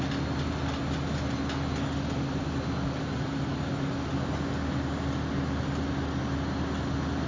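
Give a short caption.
Diesel engine of a DR-220 rotary drilling rig running steadily with a constant low hum while its retractable crawler chassis is hydraulically extended to widen the track stance.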